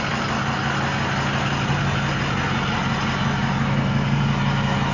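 2005 Ford F-250 pickup's engine idling with a steady, even hum.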